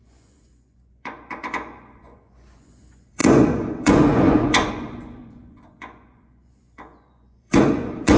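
Hammer blows on steel under the truck's frame, a punch being driven at the ground-flat rivets in the cross member. A few light taps come first, then heavy blows in groups of three, each ringing out.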